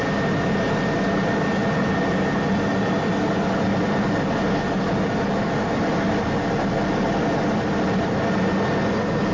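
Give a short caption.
Steady, loud helicopter turbine and rotor noise heard from inside the cabin, with a constant high whine running through it.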